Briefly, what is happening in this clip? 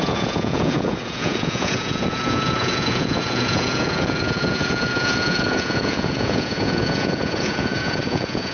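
Alco S2 diesel switcher locomotive working under power.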